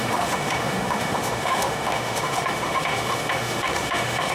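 3/8-inch drive ratchet on a long extension clicking faintly in short, irregular runs as a 10 mm bolt is turned in by hand.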